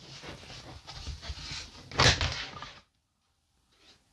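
Lid of a plastic storage tote being pulled free and lifted off, scraping and rattling, with the loudest clatter just after two seconds in. The handling stops about three seconds in.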